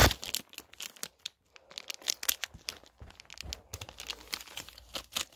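Wrapper of a sour gum stick being crinkled and torn open by hand: a run of sharp, irregular crackles, loudest just after the start.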